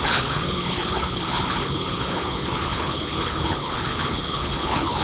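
Hand-made two-man crosscut saw rasping through a log, pulled back and forth in a steady rhythm of strokes, a little under two a second.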